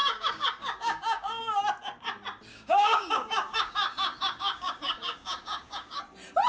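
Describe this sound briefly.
A woman's loud belly laugh in three long bouts. Each bout is a fast string of 'ha' pulses that starts high and drops in pitch.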